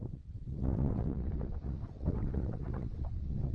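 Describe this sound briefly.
Geese honking and ducks quacking, over a steady rush of wind on the microphone.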